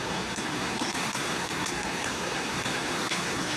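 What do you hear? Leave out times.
Sharp, irregular clicks and crackles of duck eggshells being cracked and peeled by hand, over a steady background hiss.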